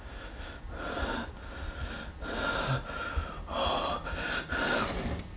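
A man's faint breathing: a run of short breaths in and out, close to the microphone.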